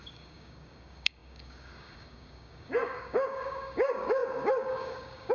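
Search-and-rescue dog barking repeatedly, about six sharp barks starting about three seconds in: his trained alert that he has found the hidden person. A single sharp click comes about a second in.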